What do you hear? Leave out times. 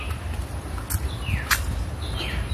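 Birds calling in tropical rainforest.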